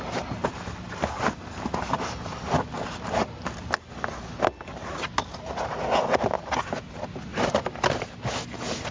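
Floor mat being worked into place in a truck's footwell and fixed with its retaining clips: irregular scraping and rustling with scattered short knocks and clicks.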